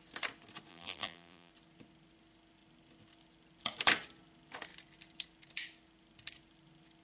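Scattered light clicks and rustles of scissors and a satin ribbon being handled on a cutting mat. The loudest is a short cluster about four seconds in.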